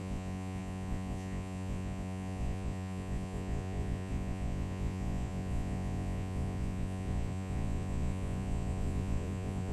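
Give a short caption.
A diesel multiple unit's engine running at a steady idle: an even low hum that holds its level throughout.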